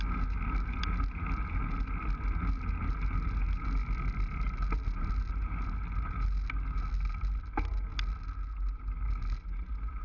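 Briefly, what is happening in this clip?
Wind rumble on the microphone of a camera riding on a moving bicycle, mixed with tyre noise on a paved path. A few sharp clicks and knocks from the bike come through now and then.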